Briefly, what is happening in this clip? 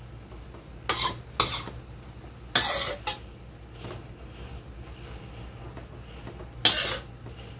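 Metal spatula scraping against a wok while tossing and stirring stir-fried rice vermicelli: about eight short scrapes at irregular intervals, over a low steady hum.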